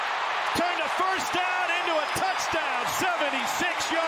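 A stadium crowd cheering loudly and steadily during a long touchdown run, with an excited man's voice calling out over the roar.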